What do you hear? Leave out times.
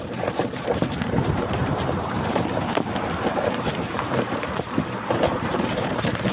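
Wind rumbling on the microphone, with constant crackling and knocking from rolling over the pavement.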